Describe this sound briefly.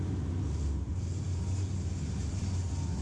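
Game-fishing boat's engines running steadily under way, a low drone with the rush of wake water and wind, and a faint wavering whine over the top.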